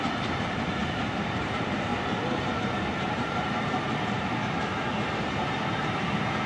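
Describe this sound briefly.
Passenger coaches of a train rolling past at speed.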